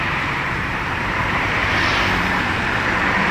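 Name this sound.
road traffic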